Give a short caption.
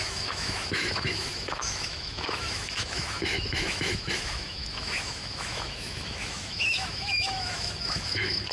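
Footsteps of someone walking along a roadside, with irregular light scuffs and steps, under a steady high-pitched chirring of insects.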